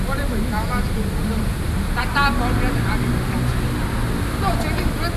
Guangzhou St., Wanhua Dist., Taipei City - Hawking fruit sound
Taipei City, Taiwan, 3 November 2012